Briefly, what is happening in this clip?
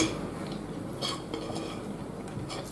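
Metal spoon clinking against a ceramic soup bowl.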